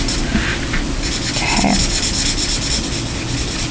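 Stampin' Blends alcohol marker stroked back and forth over cardstock in many short shading strokes, giving a faint, squeaky rubbing.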